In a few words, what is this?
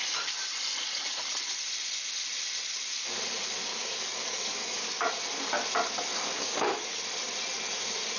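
water faucet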